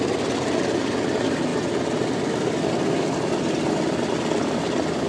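Twin radial engines and propellers of a flying boat running steadily as it taxis on the water.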